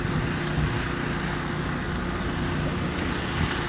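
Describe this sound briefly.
An engine running steadily: a constant low hum under a hiss.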